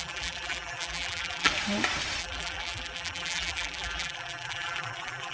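Oil sizzling steadily as filled tortillas fry on a flat griddle (comal). About one and a half seconds in, a couple of sharp clicks come from a cooking utensil against the griddle.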